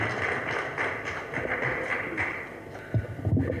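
Audience applauding, fading after about two and a half seconds, then a few thumps from a microphone being handled near the end.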